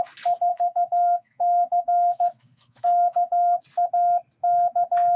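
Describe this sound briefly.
MFJ-414 Classroom Morse Tutor sending random letters and numbers in Morse code at 15 words per minute: a single beep tone keyed on and off in dots and dashes, with short gaps between characters.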